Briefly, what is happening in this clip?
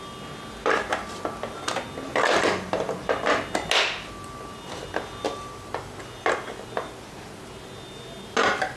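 Plastic LEGO DUPLO bricks clicking and clattering as they are handled, pressed together and set down on a wooden floor.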